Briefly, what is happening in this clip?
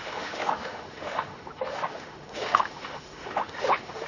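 A swimmer's strokes cutting through water.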